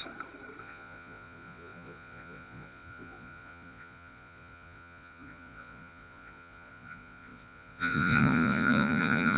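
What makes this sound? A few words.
scuba bubbles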